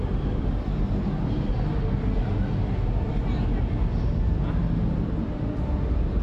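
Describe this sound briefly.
Steady low rumble of an elevated metro train, a BTS Skytrain, running through the station, with a crowd's voices around it.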